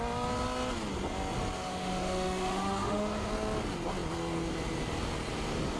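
2001 Suzuki GSX-R 1000's inline-four engine with a loud pipe pulling under acceleration. The revs drop sharply at upshifts about half a second in and again about three and a half seconds in, then hold steady, with wind rush over the microphone.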